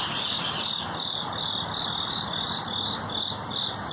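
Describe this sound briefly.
A chorus of chirping insects.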